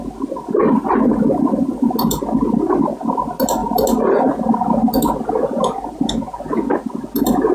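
About ten sharp computer mouse clicks, scattered and some in quick pairs, over faint low room noise.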